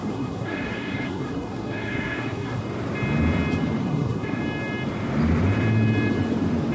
Boulogne-sur-Mer, Quai de l'Europe - BsM, Quai de l'Europe
Unloading a cargo vessel. Zoom H2.
15 April 2009, 21:06